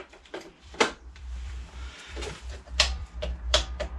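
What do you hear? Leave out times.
Clicks and knocks from plugging in a dead air compressor and working its switch, several separate sharp clicks.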